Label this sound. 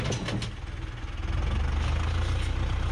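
tractor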